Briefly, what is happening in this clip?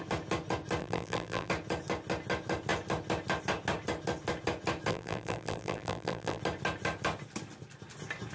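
A 30 kg mechanical power hammer pounding a steel sickle blade on its anvil block.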